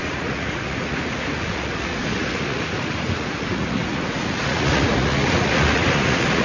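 Small sea waves washing in over a rocky shore, foaming and swirling around the boulders. The surf swells a little louder about four and a half seconds in as a larger wave comes in.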